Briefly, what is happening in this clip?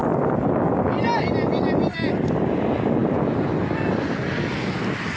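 Strong wind buffeting the camera's microphone, a loud steady rumbling noise.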